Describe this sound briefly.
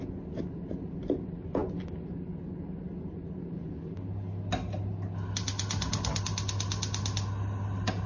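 A kitchen knife chopping capers on a plastic cutting board, about a dozen even chops, after a few scattered knocks.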